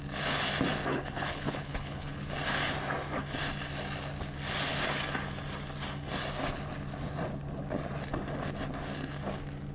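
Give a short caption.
Large car-wash sponge squeezed and kneaded by hand in a basin of thick detergent lather.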